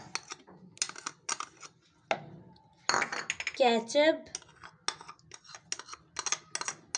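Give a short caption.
Steel spoon scraping and tapping against small ceramic bowls, giving an irregular run of sharp clinks as thick mayonnaise and ketchup are scraped out into a mixing bowl.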